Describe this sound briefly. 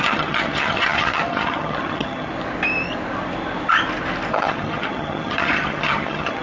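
Cockatiel chicks.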